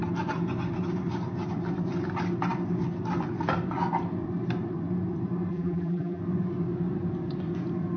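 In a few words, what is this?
spatula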